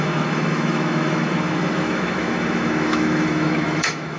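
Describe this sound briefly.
A steady low mechanical hum.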